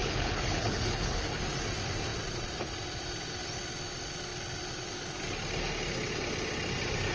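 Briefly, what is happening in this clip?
Tour bus engine running, with road noise, heard from inside the cabin as the bus moves slowly in traffic.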